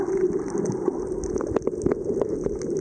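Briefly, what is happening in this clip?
Underwater sound picked up by a camera held below the surface over a reef: a steady rushing wash of water with many small clicks and crackles.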